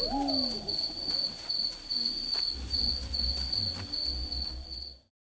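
Crickets chirping in a steady high-pitched pulsed trill, about two chirps a second, with a brief low call near the start and a low rumble in the second half; the sound cuts off suddenly about five seconds in.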